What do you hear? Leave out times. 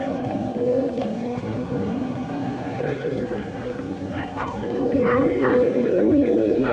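Horses whinnying several times, each call a falling, wavering neigh.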